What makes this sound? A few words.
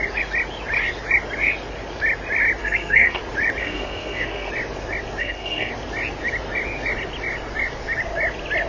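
animal calls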